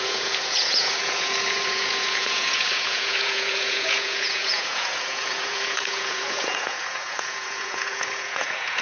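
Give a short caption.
Waterside ambience: small waves lapping against a rocky shore as a steady hiss, with a faint low tone pulsing on and off at an even rate and a few sharp clicks.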